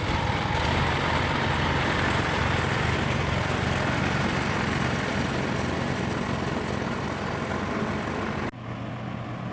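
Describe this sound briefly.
Small gasoline engine of a homemade airboat, first running at a low, steady level with a few clicks.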